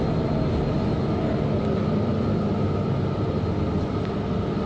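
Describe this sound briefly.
Steady running noise of a moving road or rail vehicle heard from inside, with a constant hum and a fainter whine that rises and falls now and then.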